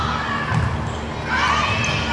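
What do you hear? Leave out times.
Volleyball rally: dull thuds of the ball being hit.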